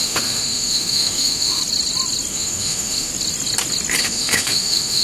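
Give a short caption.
Night crickets chirping.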